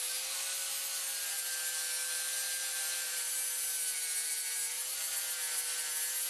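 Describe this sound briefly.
Angle grinder with a sanding disc running steadily against the steel of a rusty axe head, stripping rust: a motor whine over the hiss of abrasive on metal.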